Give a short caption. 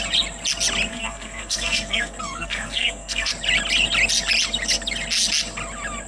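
A flock of budgerigars chattering and chirping, a continuous overlapping stream of short, high warbling calls.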